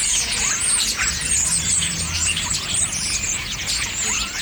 With passing cars, voices and a drony train.
Region Midtjylland, Danmark, 28 September 2022, 17:38